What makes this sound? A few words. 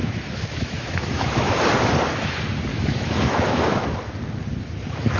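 sea waves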